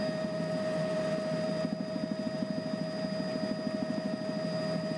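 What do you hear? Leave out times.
Steady engine and rotor or propeller noise heard inside the cabin of a small aircraft in flight: an unbroken whine over a low rumble, with no change in pitch or level.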